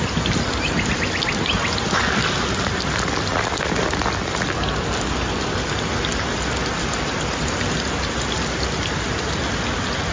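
Fine water spray showering a giant tortoise: a steady hiss of droplets falling on its shell and the ground.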